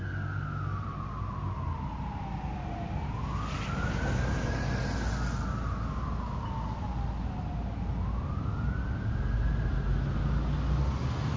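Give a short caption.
Fire truck siren wailing as the apparatus drives away.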